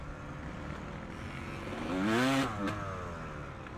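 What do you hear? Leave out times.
Motocross motorcycles racing, their engines revving up and dropping again and again as they accelerate and shift gears.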